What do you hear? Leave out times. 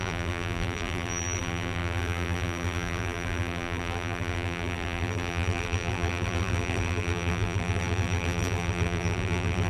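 Diesel locomotive engine running with a steady low drone while passenger coaches roll slowly along the track.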